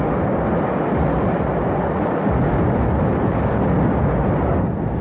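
Low, continuous rumbling roar of a B-52 bombing run, easing off a little near the end.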